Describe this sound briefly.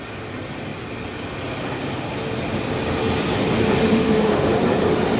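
Tobu 100 series Spacia electric express train passing through a station without stopping.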